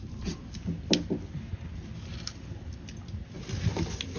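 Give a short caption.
Dough being pressed and rolled out with a long thin wooden rolling pin on a floured wooden board.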